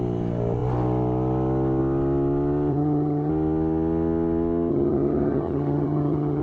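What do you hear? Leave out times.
Small race motorcycle engine under full throttle, heard from on board. The pitch climbs steadily and drops sharply at each gear change or braking point, several times over the lap.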